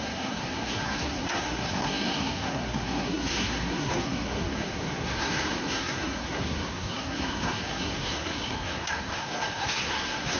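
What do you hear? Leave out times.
Automatic six-head paint filling line running, with its rotary can table and conveyor moving empty tin cans, a steady mechanical clatter. A few sharp clicks stand out over it.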